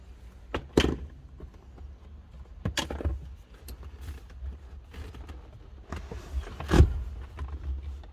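Clunks and rattles from a Toyota Alphard/Vellfire third-row seat being worked: a ratchet and socket set lifted off the cushion, and the seatback release pulled to lay the seat down. Three louder knocks come about a half, two and a half and six and a half seconds in, with lighter clicks between.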